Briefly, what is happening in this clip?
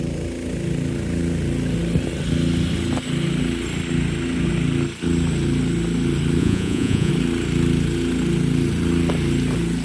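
Sime Big River turbine-driven rain gun throwing a full water jet from its 24 mm nozzle at about 40 PSI: a steady rushing hiss of spray over a steady low mechanical drone.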